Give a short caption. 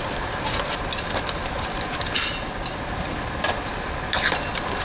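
Portable gas cassette stove burner running steadily under a pot of boiling water.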